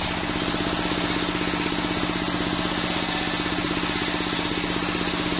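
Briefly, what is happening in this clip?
Homemade engine-driven circular saw bench running steadily while its blade rips jenitri wood slabs into boards. The cutting hiss comes and goes several times over the steady drone of the engine.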